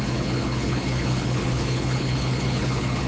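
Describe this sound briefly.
Tractor engine running steadily under load, a droning hum.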